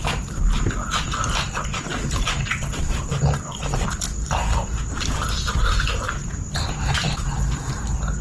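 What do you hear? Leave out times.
Close-miked eating by hand: chewing and wet mouth sounds, with fingers squishing rice and curry together and tearing at a whole curried chicken. Many small sticky clicks and crackles follow one another without pause.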